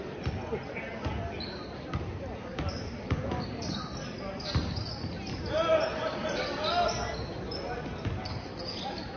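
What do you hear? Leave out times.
A basketball being dribbled and bouncing on a gym's hardwood court, with players' and spectators' voices echoing in the large hall.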